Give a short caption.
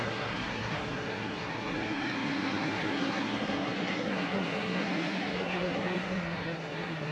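A vehicle engine idling with an even low pulse.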